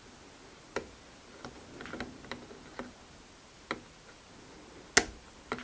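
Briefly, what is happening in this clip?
Scattered small metallic clicks and ticks as long-nose pliers handle small parts on the rocker gear of a miniature V6 model engine.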